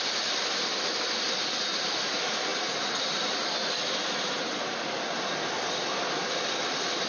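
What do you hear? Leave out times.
Steady mechanical roar.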